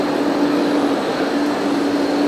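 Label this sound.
hydraulic pump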